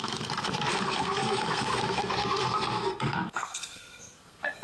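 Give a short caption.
A fork beating raw eggs in a plastic bowl.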